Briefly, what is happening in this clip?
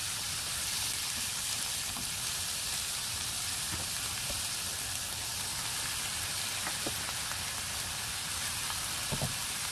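Strips of beef sizzling in hot oil in a non-stick wok.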